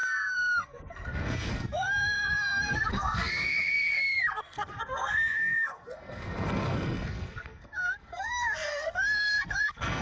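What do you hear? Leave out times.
Two women screaming on a slingshot ride.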